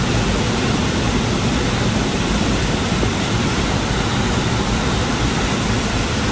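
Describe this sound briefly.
Cabin noise inside a McDonnell Douglas MD-80 on approach: a steady rush of airflow and jet-engine noise from its tail-mounted engines.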